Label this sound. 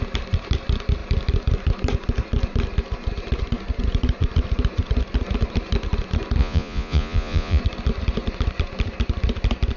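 tapping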